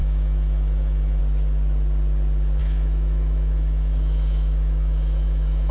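Steady electrical mains hum with a faint hiss from the room's sound system. Near the end the soundtrack of a played video cuts in loudly.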